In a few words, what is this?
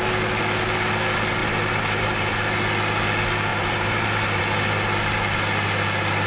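tractor engine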